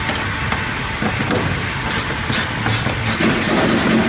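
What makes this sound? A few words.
hand tools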